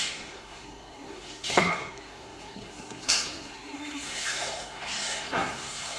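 A metal offset spatula and cake turntable being handled: a few knocks and clinks, the loudest about two seconds in with a short metallic ring. Softer scraping and rustling follow as a sponge cake layer is lifted and set in place.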